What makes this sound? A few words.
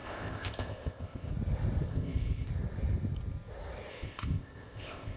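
rifle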